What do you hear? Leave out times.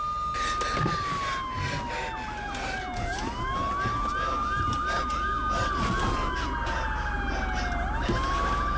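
Emergency vehicle siren in a slow wail.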